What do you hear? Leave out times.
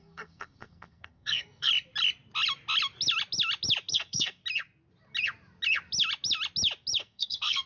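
Common myna singing: a few separate harsh calls.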